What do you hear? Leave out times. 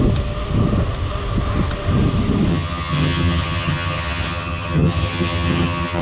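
Bicycle riding noise on the camera's microphone: wind buffeting in an even, pulsing rumble over a steady hum from the moving bike.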